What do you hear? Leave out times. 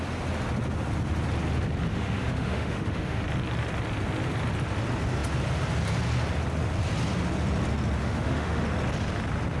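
Vehicle engine running steadily at low speed, heard from inside the cab while driving over a rough dirt trail.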